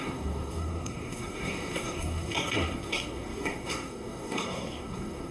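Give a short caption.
Knife and fork clinking and scraping on a ceramic plate while cutting a breaded chicken cutlet.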